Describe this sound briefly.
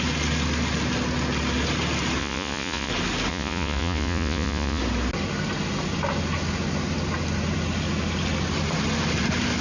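Heavy diesel engines of a wheel loader and an excavator at work.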